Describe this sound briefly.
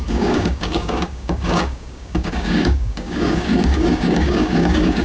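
Pencil scratching on plywood as a router base plate's screw-hole pattern is traced onto it, with small clicks and taps from the plate and tools being handled.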